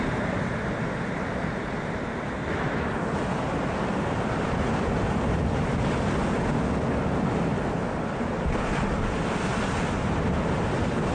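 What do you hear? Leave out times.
Waves on a choppy sea breaking and washing in a continuous wash of surf that swells louder a few times.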